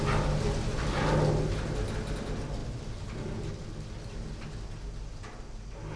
tree branches on the top of metal shed, moved by wind, dry leaves inside, steps, distant thunder, cicadas ...
Croatia